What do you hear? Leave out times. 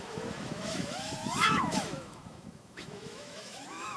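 7-inch FPV quadcopter with 2207.5 brushless motors buzzing overhead, its pitch jumping up and falling back with each of several throttle bursts. At full throttle its sound is rough, which the owner puts down to motor timing or the props.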